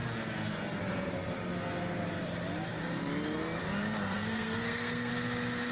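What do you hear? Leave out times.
Small racing hydroplane's engine running hard across the water.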